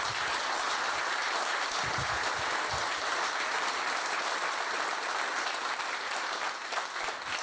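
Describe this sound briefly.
A roomful of people applauding as a tribute to a dead union leader, in place of a minute of silence.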